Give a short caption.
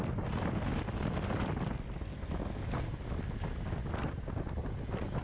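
Honda PCX 125 scooter's single-cylinder engine running under way, mixed with heavy wind rush and buffeting on the microphone.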